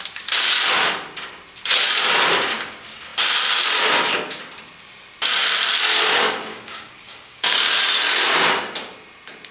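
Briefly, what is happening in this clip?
Cordless impact driver hammering in about a dozen short runs as it drives #8 self-drilling screws through sheet metal into a steel frame. After a couple of the runs the motor winds down with a falling whine.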